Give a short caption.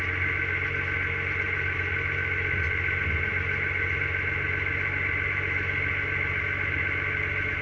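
New Holland T6050 tractor's diesel engine running steadily under work, heard inside the cab as a deep hum with a steady high whine.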